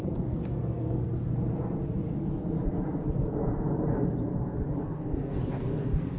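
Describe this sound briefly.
Baitcasting reel being cranked steadily to retrieve a cast lure.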